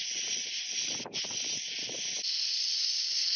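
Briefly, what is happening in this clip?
Compressed-air spray gun with a siphon cup hissing as it sprays, stopping and starting several times.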